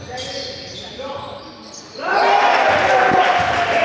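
Indoor basketball game sounds in a gym hall: a basketball bouncing on the hardwood court amid general hall noise, which grows louder about two seconds in.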